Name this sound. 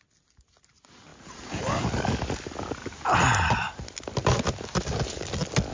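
crawling in snow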